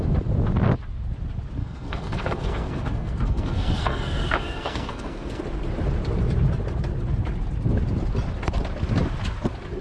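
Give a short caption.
Gale wind and heavy seas around a small sailboat riding to a sea anchor: a loud, steady rushing noise with frequent knocks and thumps of the boat and its gear.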